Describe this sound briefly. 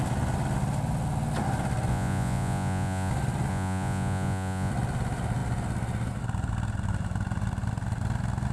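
Mahindra Jivo 245 DI mini tractor's two-cylinder diesel engine running steadily under load as it pulls a rotary tiller through wet paddy mud.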